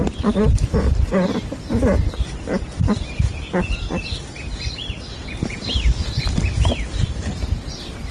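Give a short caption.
Newborn West Siberian Laika puppies squeaking and grunting in many short, high calls.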